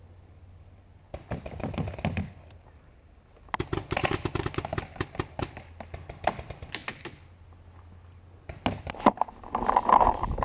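Paintball marker firing in rapid strings of sharp shots: a short burst, then a longer fast string lasting several seconds, then a few separate shots. A rustling noise follows near the end.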